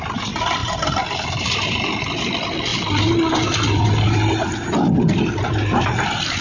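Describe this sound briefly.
JCB backhoe loader's diesel engine running as the machine digs soil.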